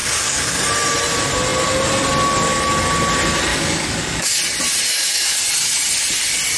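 Steady hissing noise, with a faint high whistle in the first half; about halfway through it changes suddenly and becomes brighter and thinner.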